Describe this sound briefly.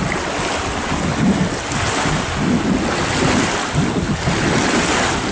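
Wind buffeting the microphone over surf, swelling and easing in gusts.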